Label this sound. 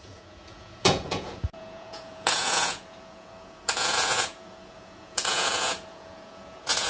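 welder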